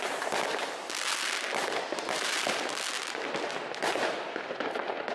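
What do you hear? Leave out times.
Many fireworks and firecrackers going off at once: a dense, continuous stream of sharp bangs and crackles with no pause.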